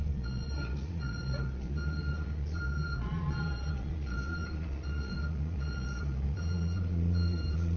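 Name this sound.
reversing alarm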